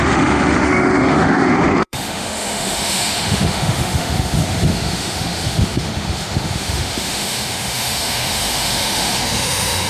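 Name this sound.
bus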